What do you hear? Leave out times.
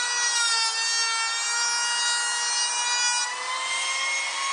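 Electric hand planer running under load, shaving a wide board: a steady high motor whine over the hiss of the cut.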